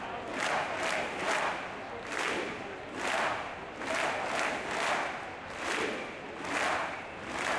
11 setembre 2021 in inde independencia 1